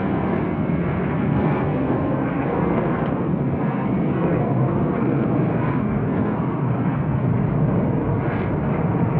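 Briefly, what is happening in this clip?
Fighter jet flying low overhead, its engine roar continuous and loud.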